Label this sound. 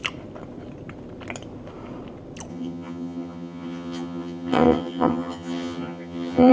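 chewing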